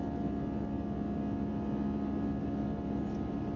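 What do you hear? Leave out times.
Airbus A320's turbofan engines at climb thrust, heard from inside the cabin over the wing: a steady drone of engine hum and rushing air, with low steady tones and no change in level.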